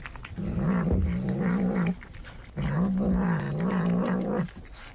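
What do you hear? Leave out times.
A domestic cat growling as it eats, in long wavering phrases broken by short pauses.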